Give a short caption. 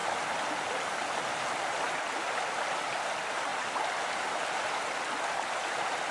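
Small mountain stream running over rocks, a steady rush of flowing water.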